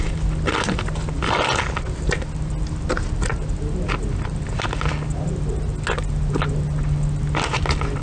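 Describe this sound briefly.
Fox cub chewing and crunching food from a plastic tub close by: irregular sharp crunches and clicks.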